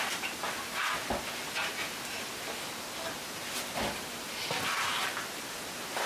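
A wall cabinet door being opened: a few scattered light clicks and knocks, the loudest about one second and about four seconds in.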